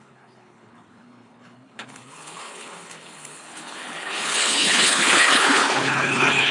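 Renault 5 rally car approaching at speed and revving hard through a bend, growing louder to a peak near the end, with the engine pitch dropping briefly around the peak. A single sharp crack about two seconds in; the sound cuts off suddenly at the end.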